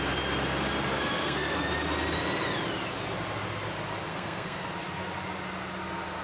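A motor's high whine over a steady low hum. The whine rises slowly, then drops away about two and a half seconds in.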